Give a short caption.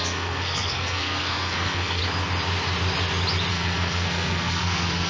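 Small songbirds chirping and twittering in woodland over a steady background hiss.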